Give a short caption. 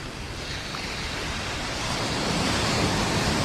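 Ocean surf.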